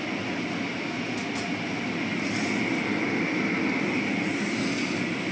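Automatic car wash running: a rotating wash brush and water spray swishing against a pickup truck over the steady rumble and hum of the wash machinery.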